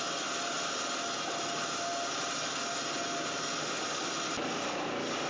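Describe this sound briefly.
Harbor Freight Chicago Electric 3000-watt portable generator's small single-cylinder engine running steadily on full choke with its fuel valve shut, burning the last gasoline out of the carburetor.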